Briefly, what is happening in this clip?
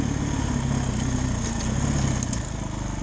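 Motorcycle engine running at varying throttle, rising and falling in pitch with repeated short blips of revving as the bike works along a rough trail. Rushing wind noise comes in underneath.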